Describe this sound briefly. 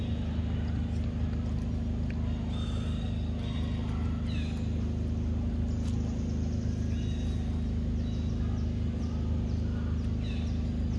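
A steady, low mechanical drone like an idling engine, unchanging throughout.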